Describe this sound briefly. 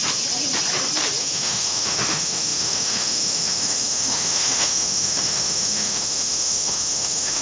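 A chorus of cicadas.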